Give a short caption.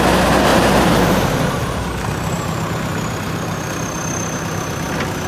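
JCB 3DX Super backhoe loader's diesel engine running under load as the machine drives forward pushing soil with its front loader bucket.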